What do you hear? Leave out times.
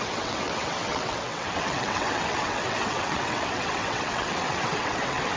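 Mountain stream flowing steadily, a constant rush of water.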